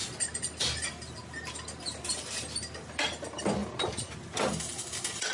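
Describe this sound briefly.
Irregular clinks and clanks of steel tools and parts, about a dozen sharp knocks at uneven intervals, over a low hum that comes and goes.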